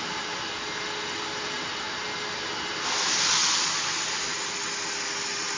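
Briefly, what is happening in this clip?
Wet/dry shop vacuum running, with a hand carpet extractor tool sucking rinse water back out of the carpet.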